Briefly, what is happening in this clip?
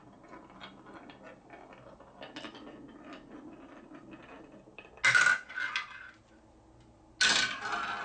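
Small plastic balls rolling and clattering through a plastic marble run.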